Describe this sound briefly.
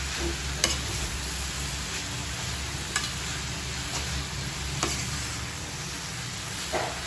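A metal spoon stirring and scraping chopped pork sisig in a metal pan over a steady sizzle, with scattered clinks of spoon on pan.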